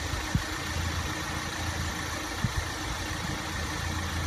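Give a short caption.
A car engine idling steadily with a low, even hum.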